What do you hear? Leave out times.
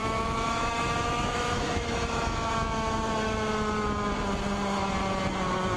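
Single-cylinder 125cc two-stroke TaG kart engine, recorded onboard, running at racing revs. Its note drops several times as the driver lifts for corners and climbs again on the straights.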